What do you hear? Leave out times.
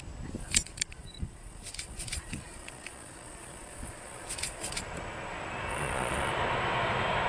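Jet engines of a Boeing 737-300 airliner on its landing rollout.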